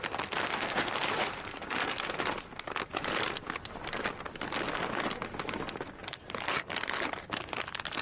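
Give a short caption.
A polythene bag crinkling as it is gathered and tied shut around a leafy eucalyptus branch, sealing the lower end of a transpiration bag. The crinkling comes in spells of handling with short pauses between them.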